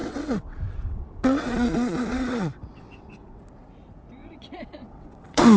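A man's disgusted non-word vocal noises after tasting salt from a rock. There is a short grunt at the start, then a longer raspy, noisy vocal sound about one and a half seconds in, and a sharp exclamation falling in pitch near the end.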